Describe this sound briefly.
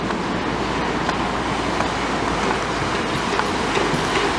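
Steam locomotive running along the tracks and passing close by, a steady noisy rush of the engine and wheels on the rails.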